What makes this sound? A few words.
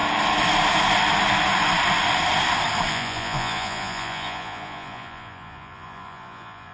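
snowmobile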